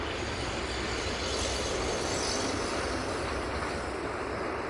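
Diesel-hauled freight train passing close by, an 060-DA diesel-electric locomotive and its wagons: a steady rumble of wheels on rail with a high squeal of wheels on the curve that swells about two seconds in.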